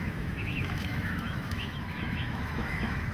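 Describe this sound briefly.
Birds calling again and again in short calls over a steady low rumble of background noise.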